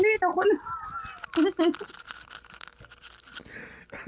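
People laughing hard, with a high, wavering squeal of laughter lasting about a second, a second into the laughing.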